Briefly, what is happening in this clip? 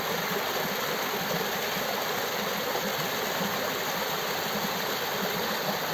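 A small waterfall pouring down between boulders and splashing over rock: a steady rush of water that does not change.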